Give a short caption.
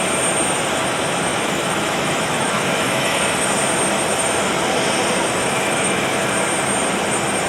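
Steady jet aircraft noise on an airport apron: a constant roar with a faint high whine running over it.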